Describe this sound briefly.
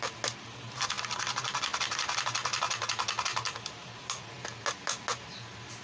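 Small hard-plastic toy makeup case being handled.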